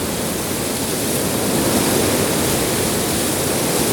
Long Lane, Ackworth, West Yorkshire, UK - Strong wind in dry oak leaves